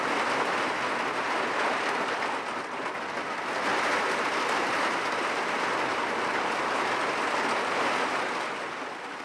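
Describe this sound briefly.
Heavy cloudburst rain pouring onto a tiled terrace.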